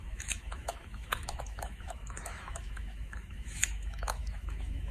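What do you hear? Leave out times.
Baby macaque biting and chewing strawberries: short wet smacking clicks scattered throughout, over a low steady hum.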